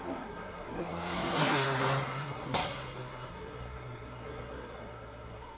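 BMW F82 M4 twin-turbo straight-six running through a Fi Exhaust valved catback and catless downpipe, heard in a tunnel from a following car. About one and a half seconds in it gets louder and its note drops, with one sharp crack just before the three-second mark. It then settles into a steady, lower drone.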